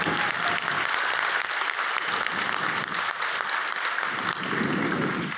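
Audience applauding: many hands clapping in a dense patter that fades out near the end.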